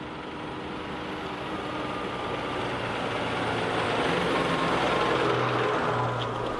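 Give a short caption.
New Holland T7.230 tractor's six-cylinder diesel engine running steadily as it tows a loaded trailer of carrots. It grows louder as the tractor approaches and passes close by.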